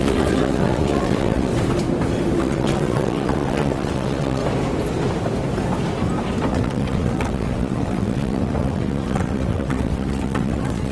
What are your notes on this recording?
After a few stops of which the distance is about 5 minutes, FULL SPEED, we reach one of the incredilbly grand and impressively decorated stations and leave the train. nonstop you hear new trains arriving and leaving while we are taking the endless escalator up to the daylight.